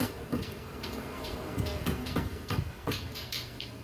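Hand-held turbocharger parts clicking and knocking against each other: about nine sharp, separate clicks and taps spread over a few seconds.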